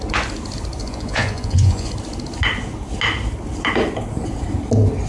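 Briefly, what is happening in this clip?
Wooden rolling pin knocking and clattering on a stone worktop while maida dough is rolled out thin, a run of about eight sharp, irregular knocks.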